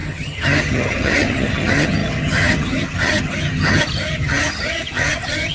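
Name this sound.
animal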